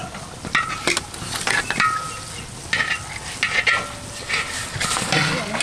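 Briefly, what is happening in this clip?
Metal tongs and a ladle scraping and clinking against a large steel wok as braised pork legs are lifted out onto a metal tray, over a low sizzle from the pan.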